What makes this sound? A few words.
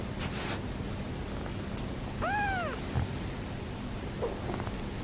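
kitten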